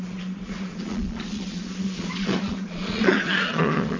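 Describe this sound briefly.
Soft rustling and a few faint knocks of a person sitting down into an upholstered armchair, over a steady low hum.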